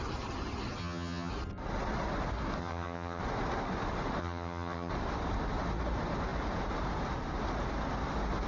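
Loud, steady rushing of floodwater, with an abrupt cut about two seconds in, after which the rush goes on slightly louder.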